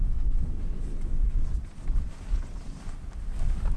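Wind buffeting the microphone outdoors: a low, gusting rumble that rises and falls in strength.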